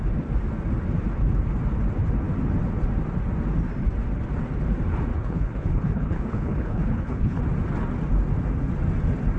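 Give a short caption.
Steady road and engine noise inside a moving car's cabin: an even low rumble with no marked changes.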